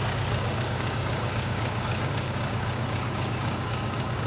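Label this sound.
engine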